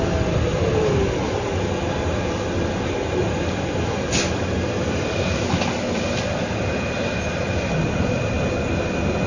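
Cabin noise inside a Volvo BZL electric double-decker bus on the move: a steady low rumble, with the electric drive's whine falling in pitch about half a second in. A sharp click comes near the middle, and a faint steady high tone runs on after it.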